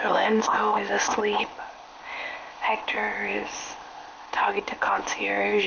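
A woman talking softly, close to a whisper, in three short stretches, with four sharp pops about a second in.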